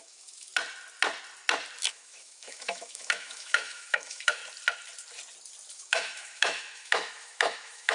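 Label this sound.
tool strikes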